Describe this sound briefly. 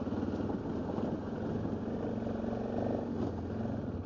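Motorcycle engine running steadily while riding over a dirt track, heard from on the bike.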